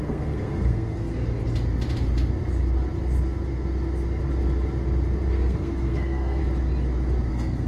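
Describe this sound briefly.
Inside a Volvo B12BLE city bus: the diesel engine and drivetrain running, their low rumble rising and falling as the bus slows and moves off, over a steady air-conditioning drone.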